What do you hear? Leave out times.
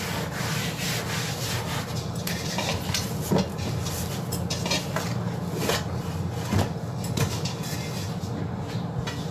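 Hands working risen bread dough and flour: rubbing and scraping as flour is spread over a silicone baking mat and the dough is turned out of a steel mixing bowl. A few light knocks come through.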